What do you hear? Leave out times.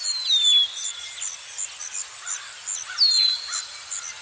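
Woodland ambience that fades in: an insect chirping high and fast in an even pulse.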